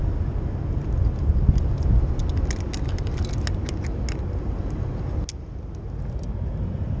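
Steel carabiners and rope-access hardware on a climbing harness clinking and clicking as they are handled and clipped, a flurry of sharp clicks over about two seconds and one more a second later, over a steady low rumble.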